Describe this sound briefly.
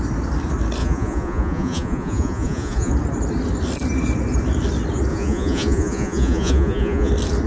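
A cheap survival knife shaving curls off a dry pine stick to make a feather stick, giving soft scraping strokes and scattered small clicks. Under it runs a steady low outdoor rumble.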